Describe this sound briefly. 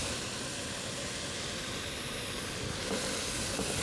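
Chopped onion and yellow zucchini sizzling steadily in olive oil in a stainless steel pot, browning for roasted flavour.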